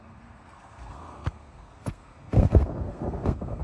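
Traffic on a wet city street heard from a moving vehicle: a steady road-noise bed, a couple of sharp clicks, and a loud rush of noise in the second half as a motorcycle comes up close alongside.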